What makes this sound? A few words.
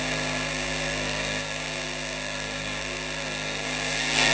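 electrical hum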